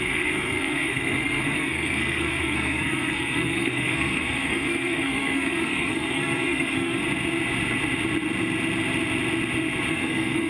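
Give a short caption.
Modified race car's engine running at speed on track, its note shifting a little now and then, heard from inside the cockpit along with steady wind and road noise.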